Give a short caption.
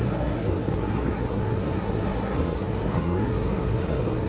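Airbus A320-200 cabin noise: a steady deep roar of the engines and airflow around the fuselage, with faint steady whining tones over it.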